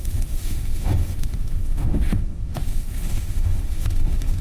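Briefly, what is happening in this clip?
Fluffy slime being scooped and folded with a metal spoon in a bowl: irregular bursts of crackling and tearing as the airy slime stretches and pulls apart, with a few sharp clicks.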